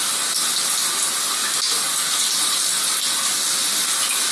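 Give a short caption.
Kitchen tap running steadily into the sink, with a few small splashes and clicks as a cat scoops water from a mug with its paw and laps it.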